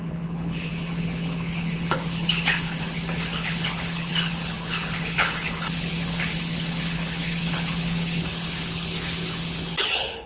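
Metal ladle clinking and scraping against a ceramic serving bowl as fish soup is scooped and poured into a small bowl, with scattered light knocks. A steady low hum and hiss run underneath and cut off about nine and a half seconds in.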